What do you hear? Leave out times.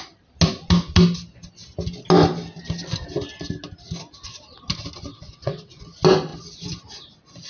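Flour being sifted through a metal mesh sieve worked by hand: irregular knocks and rattles of the sieve with a brushing hiss of flour passing through the mesh.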